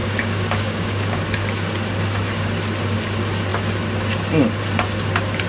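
Seafood, garlic and bird's eye chilies sizzling steadily in hot oil in a nonstick wok, with a wooden spatula scraping and clicking against the pan as they are stirred. A steady low hum runs underneath.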